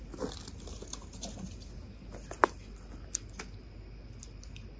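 A freshly lit campfire of dry kindling crackling, with scattered sharp pops; the loudest pop comes a little under two and a half seconds in.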